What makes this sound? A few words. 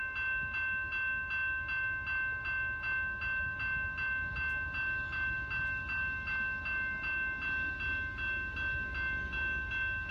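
crossing bell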